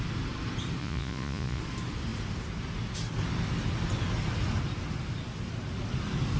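Steady low background rumble of road traffic, with a couple of faint short clicks.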